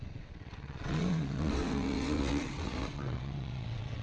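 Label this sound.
ATV engine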